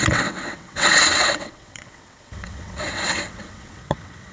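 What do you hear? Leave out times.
Irregular bursts of scraping and knocking on an action camera's waterproof housing underwater, with sharp clicks in between.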